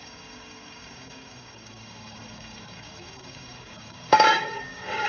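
Oil sizzling faintly and steadily in a frying pan of boiled eggs. Near the end come two loud, ringing metallic clanks of cookware being handled.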